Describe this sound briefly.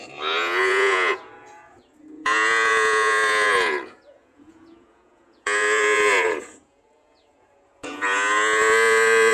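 Cattle mooing again and again.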